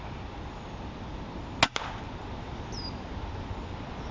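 A single shot from a Weihrauch HW100KT .22 sub-12 ft/lb PCP air rifle about one and a half seconds in: one sharp crack, followed a split second later by a fainter knock, over steady woodland ambience. A bird gives one short chirp about a second after the shot.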